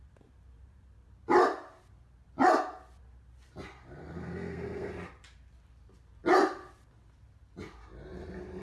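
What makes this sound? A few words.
dog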